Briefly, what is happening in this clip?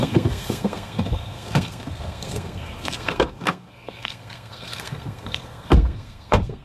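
Toyota Camry's doors and trunk being opened and shut while boxes are handled: a series of clunks and knocks.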